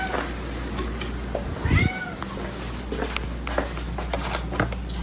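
Domestic cat meowing twice, about two seconds apart, each a short arching cry, with scattered light clicks in between.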